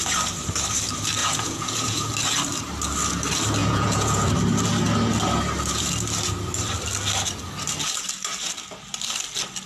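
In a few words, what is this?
ladle stirring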